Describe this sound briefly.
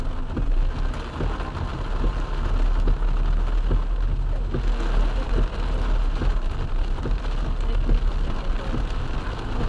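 Heavy rain falling hard on a car's roof and windshield, heard from inside the car, with a steady low rumble underneath.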